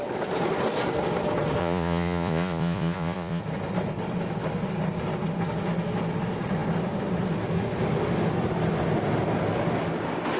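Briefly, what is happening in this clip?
Muni K-type streetcar 178 running on rails.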